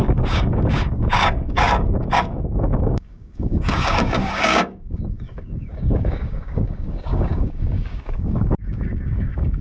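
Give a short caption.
Power drill driving fasteners into wooden roof rafters, running in long bursts of repeated sharp strokes, with quieter scattered clicks and knocks on the timber framing in between.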